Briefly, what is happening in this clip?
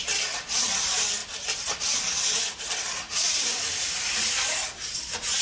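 Repeated rubbing, scraping strokes of a hand tuning tool worked back and forth along a ski clamped in a vise, with brief breaks between strokes.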